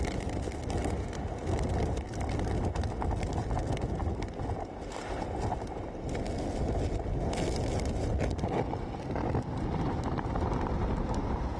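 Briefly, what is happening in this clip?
Hurricane-force wind buffeting the microphone in a heavy, steady low rumble, mixed with storm surf surging and breaking over a seawall.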